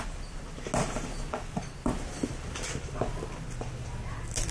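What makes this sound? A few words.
cardboard box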